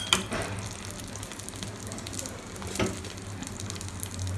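Kuzhi paniyaram batter sizzling steadily in hot oil in the cups of a paniyaram pan as it is poured in. There is a short clink near the start and a soft knock about three seconds in.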